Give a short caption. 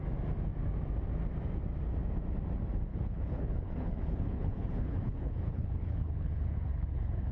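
Cruiser motorcycle engine running at riding speed, heard from on board with rushing wind noise, its pitch rising and falling with the throttle.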